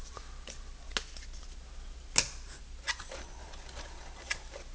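Light, scattered clicks and taps of cardboard and plastic game components being handled as a cardboard box is lifted out of a board game box, with a sharper click about two and a half seconds in.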